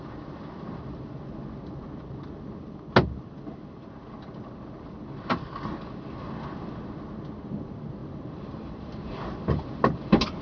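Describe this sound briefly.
Tornado wind heard from inside a car's cabin as a steady rushing noise that swells in gusts.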